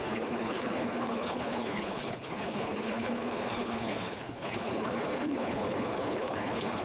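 Golf cart driving along a street: a steady low motor hum over tyre and wind rush, easing off briefly about halfway through.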